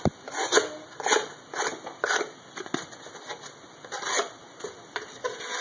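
A sharp knife blade slicing repeatedly through the edge of a strip of cardboard: a quick series of short scraping cuts, about two a second, with a single click near the start. Thin curls are being shaved off as an edge-sharpness test.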